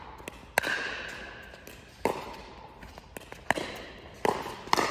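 Pickleball rally: paddles hitting the plastic ball back and forth, about five sharp pops, each with an echo from the large indoor hall.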